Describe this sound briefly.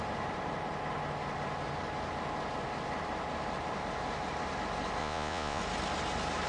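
Diesel locomotive running while moving freight cars.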